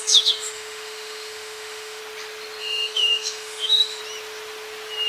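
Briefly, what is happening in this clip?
A steady pure tone held at one pitch, the carrier of an isochronic-tone track, under a recording of wild birds chirping and calling.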